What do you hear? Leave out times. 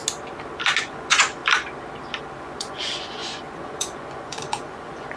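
Computer keyboard being typed on: quiet key clicks in short, irregular runs with gaps between.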